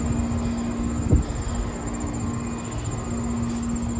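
Steady low mechanical hum over a rumble of handling and walking noise, with insects trilling in a fast, even, high-pitched pulse and a single knock about a second in.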